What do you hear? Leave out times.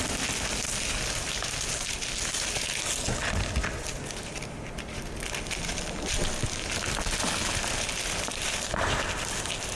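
Blocks of dyed gym chalk being pressed and crumbled by hand: a run of dry crunching and crackling as the chalk gives way, with irregular sharper cracks as chunks break.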